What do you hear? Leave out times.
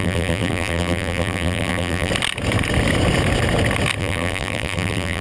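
Off-road vehicle engine running while driving a dirt track.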